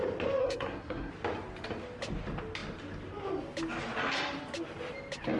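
Hard plastic clicks and knocks from a SodaStream soda maker and its parts being handled, with a louder knock just before the end. A voice talks intermittently in the background.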